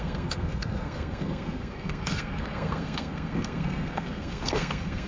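Wind buffeting the microphone over water moving against a kayak, with a scatter of light clicks from fishing gear being handled and one louder knock about four and a half seconds in.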